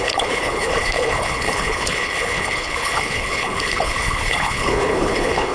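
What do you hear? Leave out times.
Underwater water noise picked up by a camera.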